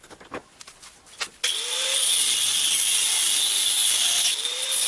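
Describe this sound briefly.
Clinks and clicks of a steel coil being set in a bench vise.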